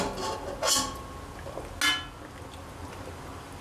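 Metal ladle clinking against the side of a stainless steel pot of boiled chickpeas in water, three sharp knocks about a second apart, the last one ringing briefly.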